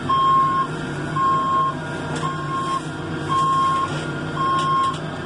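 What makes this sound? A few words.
backhoe loader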